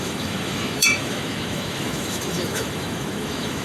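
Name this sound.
sai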